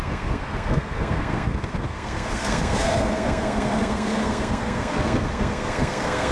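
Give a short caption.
Steady wind rush and road noise of a car driving at highway speed, heavy with wind on the microphone.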